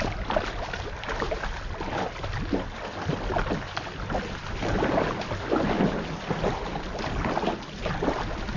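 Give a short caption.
Paddles of a racing tandem canoe stroking through the water, with wind buffeting the microphone and snatches of voices.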